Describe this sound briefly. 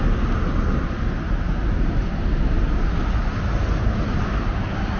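Street ambience dominated by road traffic: a steady rumble of car engines and tyre noise from the road alongside.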